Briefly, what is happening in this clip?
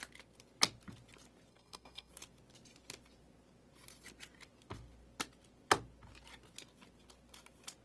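Trading cards being handled, shuffled and set down on a table: scattered faint clicks and taps of card stock at irregular intervals, with a few sharper ones.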